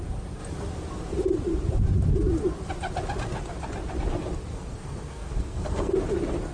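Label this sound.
pigeon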